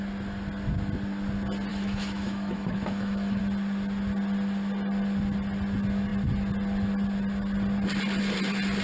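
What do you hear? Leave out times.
A steady low machine hum with a few knocks.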